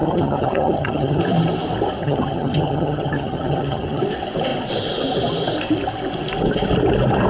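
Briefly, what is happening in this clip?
Scuba diver breathing through a regulator underwater. Each breath is a short high hiss on the inhale.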